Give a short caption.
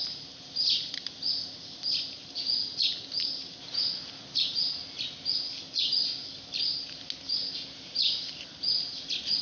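A cat chewing dry kibble, its small collar bell jingling in time with each chew.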